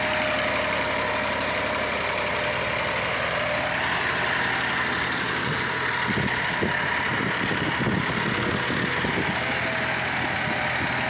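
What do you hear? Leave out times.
Massey Ferguson 9500 tractor's diesel engine running steadily as it pulls a duck-foot tiller through the field.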